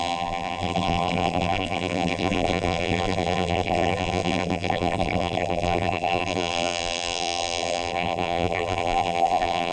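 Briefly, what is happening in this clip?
Scuba regulator breathing heard underwater.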